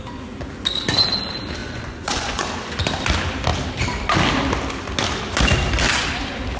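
Badminton rally: a string of sharp cracks from rackets striking a shuttlecock, about a dozen at uneven spacing, starting about a second in.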